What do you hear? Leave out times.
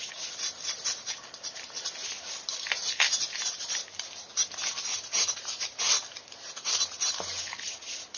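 A thin knife blade scraping the surface of a large block of chalk, a long run of short scratchy strokes one after another.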